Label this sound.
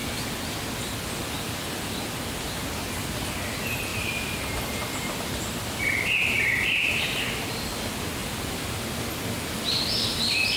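bird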